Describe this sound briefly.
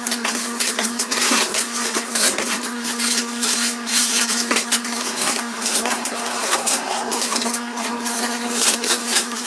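Crinkling and rustling of plastic wrapping and the cardboard parcel box being handled during unpacking, with many small irregular clicks and taps.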